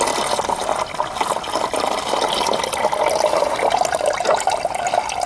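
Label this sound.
draining coolant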